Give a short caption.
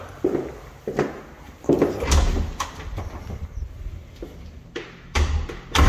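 Interior door being handled: a string of knocks and thuds.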